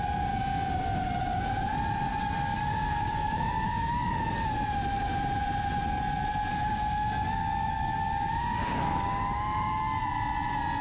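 FPV racing quad's motors whining together at a steady cruise, their pitch drifting up and down with throttle and the motors drifting slightly apart in pitch, over a rumble of wind and prop wash.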